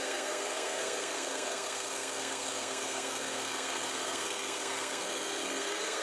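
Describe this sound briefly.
Rockwell BladeRunner tabletop saw running, its reciprocating T-shank jigsaw blade cutting through a thick wooden block. A steady, loud motor-and-blade noise.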